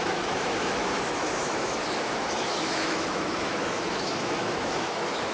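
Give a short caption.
Go-kart engine running at speed on track, its pitch wavering as it speeds up and slows down.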